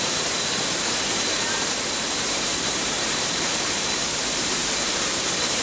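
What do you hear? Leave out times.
Steady noise of a coil car mat production line running: the centrifugal blower and conveyor oven machinery working continuously, with a faint steady high whine.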